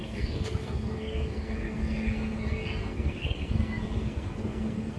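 Outdoor background noise: a fluctuating low rumble with a steady machine hum, and faint high chirps now and then.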